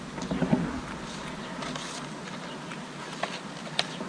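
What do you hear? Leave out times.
Plastic blister packaging of a toy set being handled and pried open by hand: scattered clicks and crackles of plastic.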